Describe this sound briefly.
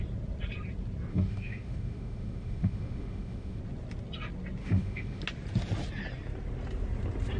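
Car engine running, heard from inside the cabin as a steady low rumble, with a few small clicks and knocks.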